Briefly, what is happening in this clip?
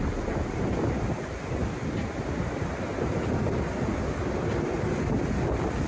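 Wind buffeting the microphone, a steady low rumbling noise.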